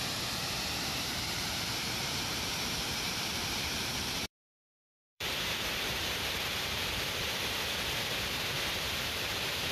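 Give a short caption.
Steady rushing of a wide curtain waterfall pouring into a shallow pool.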